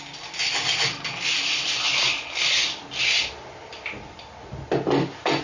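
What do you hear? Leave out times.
Hand drill boring a pilot hole into wood, its gearing and bit whirring and rubbing in a few spurts.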